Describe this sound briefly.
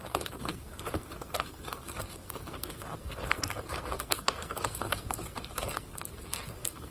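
Guinea pigs eating dry pellets from a bowl: a faint, irregular run of small crunches and clicks as they chew.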